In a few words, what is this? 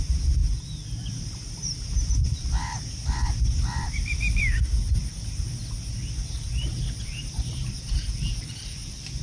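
crow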